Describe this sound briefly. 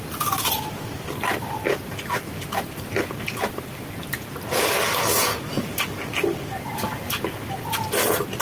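Close eating sounds of a person eating water-soaked fermented rice with fried potato by hand: quiet chewing with many small wet mouth clicks and smacks.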